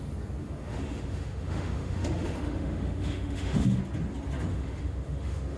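Long-reach demolition excavators running with a steady low engine rumble, with scattered clanks and crunches of concrete and steel being broken; the loudest knock comes about three and a half seconds in.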